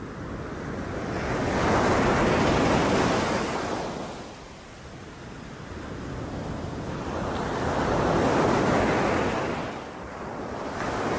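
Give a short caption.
Sea waves breaking on a beach: three surges of surf that swell up and wash back.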